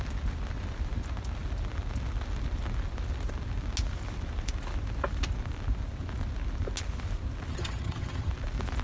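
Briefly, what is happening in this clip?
Open wood fire crackling inside a canvas tipi, with scattered sharp pops over a steady low hiss.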